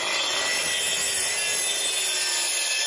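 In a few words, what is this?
track saw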